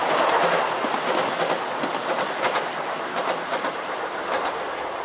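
The riding cars of a 7¼-inch gauge miniature railway train rolling past, their wheels clicking irregularly over the rail joints, growing fainter over the second half as the train moves away.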